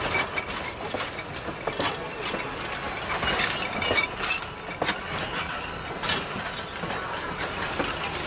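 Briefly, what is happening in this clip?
Steam-hauled heritage train running along the track: a steady rumble and rattle of the carriages, broken by many irregular clicks and knocks from the wheels on the rails.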